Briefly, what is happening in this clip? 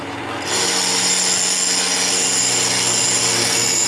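Pillar drill press running and drilling through a stack of steel brake-shoe plates: a steady motor hum under a harsh metal-cutting scrape. The cutting noise comes and goes in several stretches.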